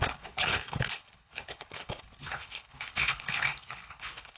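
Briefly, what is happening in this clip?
Folded paper warranty leaflet rustling and crinkling as it is unfolded and handled.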